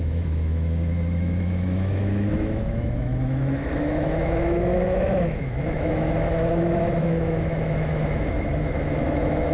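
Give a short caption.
Motorcycle engine climbing a winding road, its pitch repeatedly rising under acceleration and falling as the throttle eases for bends.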